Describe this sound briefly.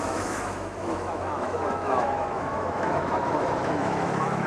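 Motorcycle outriders riding past at road speed over steady chatter from a roadside crowd.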